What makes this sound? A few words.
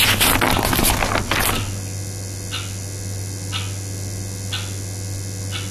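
rustling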